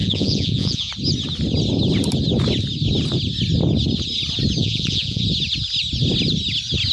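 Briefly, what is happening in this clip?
A large flock of newly hatched chicks peeping all at once: a dense, continuous chorus of high-pitched cheeps.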